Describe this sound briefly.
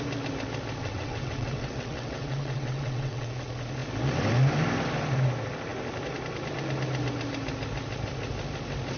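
BMW M62 V8 engine idling with a noise from its top end.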